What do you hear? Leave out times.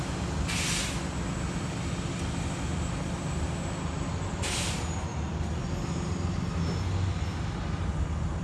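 Sounder commuter train's diesel locomotive running with a steady low rumble as the train pulls away, broken by three short, sharp hisses of air.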